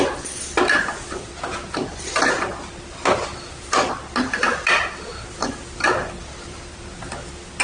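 Ratcheting box-end wrench clicking in short bursts, about a second apart, as it turns a plastic 1/8-inch pipe-thread fitting into a tapped hole in a plywood box.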